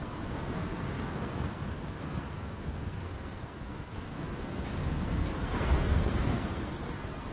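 Sea surf washing onto a sandy beach in a steady rush, with one wave building to its loudest about five and a half seconds in. Wind rumbles on the microphone.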